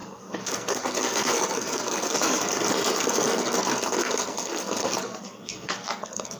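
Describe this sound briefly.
Plastic Oishi Pillows snack bag crinkled and squeezed close to the microphone.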